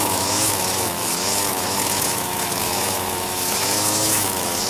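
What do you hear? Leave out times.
Gas string trimmer running, its engine pitch rising and falling over and over as the throttle is worked while the line cuts grass, over a steady high hiss.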